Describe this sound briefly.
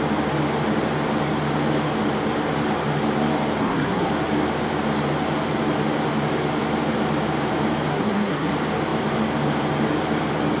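Propane space heater running on high: a steady rushing noise with an even low hum underneath.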